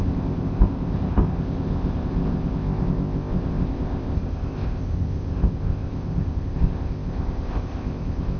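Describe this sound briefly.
Gornergrat Bahn electric rack-railway train running downhill, heard from inside the passenger car: a steady rumble of wheels and rack gear under a constant motor hum, with a few sharp clicks from the track now and then.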